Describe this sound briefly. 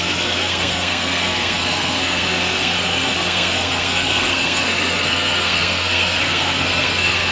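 Multi rip saw running: a loud, steady machine drone with a low hum and a high whine.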